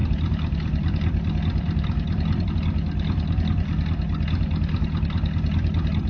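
Late-1960s four-door Ford Thunderbird's V8 engine running steadily at low revs, a low, even exhaust note close by.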